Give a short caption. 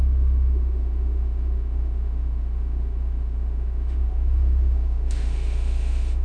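Audi S5's turbocharged V6 idling steadily after a cold start, heard close to the tailpipes with the exhaust valves replaced by dummy plugs, giving a deep, even exhaust note.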